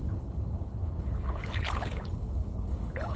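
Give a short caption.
Twigs and briars brushing and scraping as someone pushes through thick brush: four short scrapes, two of them sweeping quickly in pitch, over a steady low rumble.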